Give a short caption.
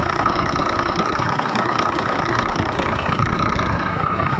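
Scania DC11 11-litre straight-six diesel engine running steadily at idle, with a constant high whine over the engine note.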